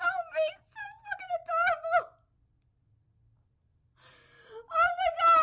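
A woman's high-pitched, wavering squeals of delight, a string of short ones for about two and a half seconds, then a pause of about two seconds, then more squealing near the end.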